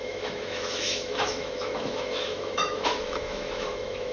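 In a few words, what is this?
room tone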